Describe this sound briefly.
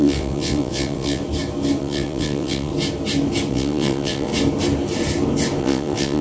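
Gillette New Short Comb open-comb safety razor with a Gillette Nacet blade cutting stubble through lather in short, quick strokes.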